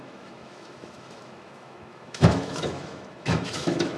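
Wood stove's cast-iron door being opened and a split log loaded into the firebox: a loud metallic clank about halfway through, then two more knocks shortly after.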